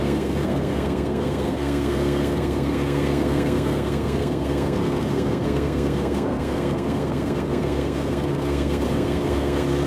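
Outboard motor running at speed, driving an aluminum skiff across open water: a steady engine drone under a broad rush of wind and water. It stops abruptly about nine and a half seconds in, leaving quiet with a few faint small sounds.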